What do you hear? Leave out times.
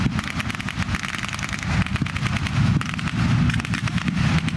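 Rapid, nearly unbroken gunfire from World War II machine guns and rifles firing blanks, over the steady running of tank and vehicle engines.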